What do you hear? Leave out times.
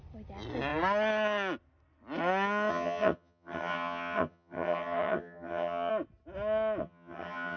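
A small red cow mooing over and over.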